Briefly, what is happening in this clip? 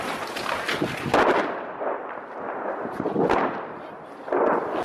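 Weapons fire in a combat zone: about six sharp bangs at irregular intervals, each with a short echoing tail.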